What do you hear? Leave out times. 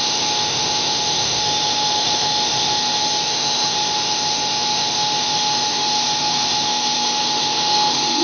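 CNC-converted Grizzly G0602 metal lathe running and turning a pulley: a steady machine whine over cutting noise.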